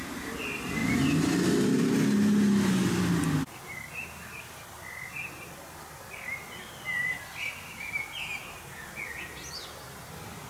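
A car passes close by, its engine note rising and then falling, and is cut off abruptly about three seconds in. After that, small birds chirp repeatedly in short calls.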